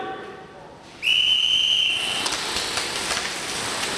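A single sharp whistle blast, about a second long, on one steady high pitch. After it comes a loud steady hiss with scattered faint clicks.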